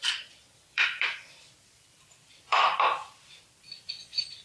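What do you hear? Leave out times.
Tableware being handled: short knocks and clinks as a plastic chutney bowl and a steel spoon are set on a plate.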